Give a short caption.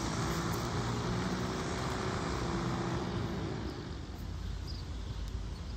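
An engine passing by.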